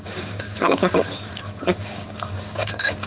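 A metal spoon clinking against a bowl a few times while eating cereal, with a brief vocal sound about half a second in.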